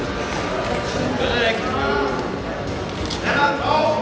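Indistinct voices, with no clear words, over a steady background murmur in a large hall.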